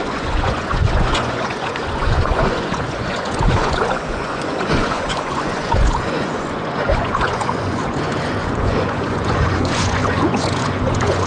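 River current rushing steadily past a wading angler, with a few small knocks and clicks. A low steady hum grows stronger about seven seconds in.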